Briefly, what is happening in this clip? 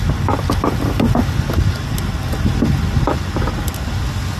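Clicks and knocks from a fishing handline and its spool being handled in a small wooden boat.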